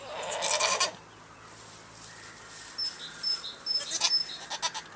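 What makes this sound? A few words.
goat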